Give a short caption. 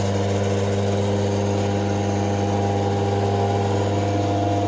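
A DC motor belt-driving a washing machine universal motor, running at constant speed with a steady hum and several even tones. The universal motor is working as a self-excited generator, loaded by a brightly lit incandescent bulb.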